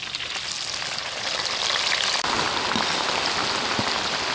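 Sliced shallots going into a wok of hot oil: the oil sizzles and crackles with a dense, steady hiss that grows louder about one and a half seconds in. There is a single sharp tap about three seconds in.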